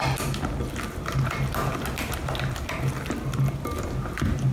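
Silicone spatula stirring thick chili seasoning paste in a glass bowl: faint, irregular clicks and scrapes against the glass, several a second.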